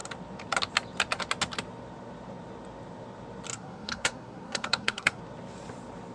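Typing on a computer keyboard: two quick runs of keystrokes, one about half a second in and another around three and a half to four and a half seconds in.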